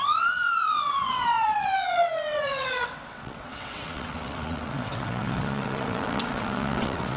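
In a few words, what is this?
siren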